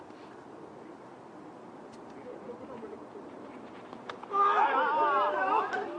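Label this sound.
people shouting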